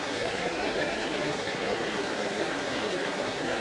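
Small mountain creek rushing over rocks, a steady wash of water.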